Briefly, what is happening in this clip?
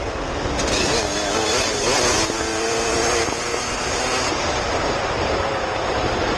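Suzuki RM125 two-stroke dirt bike engine running under way, its pitch rising and falling as the throttle opens and closes. A steady wind rush on the helmet camera runs under it.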